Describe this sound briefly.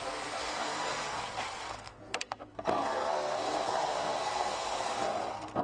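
Cordless electric ratchet whirring as it backs out the bolts holding a coolant overflow bottle.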